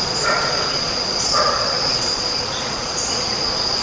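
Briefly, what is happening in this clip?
Steady, high-pitched drone of an outdoor summer insect chorus, at two pitches.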